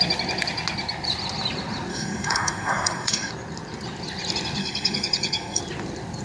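A songbird sings a run of rapid high notes, twice. A few sharp clicks are mixed in, the loudest about halfway.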